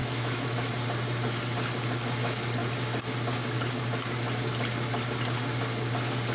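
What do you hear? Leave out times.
Old top-loading washing machine agitating water in its empty tub: water sloshing and churning over a steady low motor hum.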